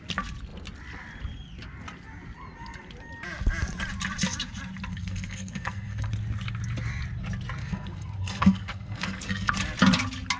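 Live fish flapping and slapping in a water-filled metal pot as a hand rummages through the catch. The sound is irregular wet clicks and splashes, busier from a few seconds in.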